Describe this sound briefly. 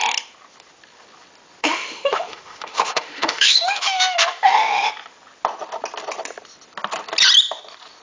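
Rosy-faced lovebird chattering and squawking in short bursts as it bites and wrestles a wooden spoon, with knocks of the spoon and clinks of cutlery in the drawer's plastic tray between the calls.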